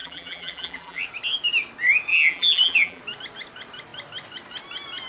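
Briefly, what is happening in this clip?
Chinese hwamei (Garrulax canorus) singing.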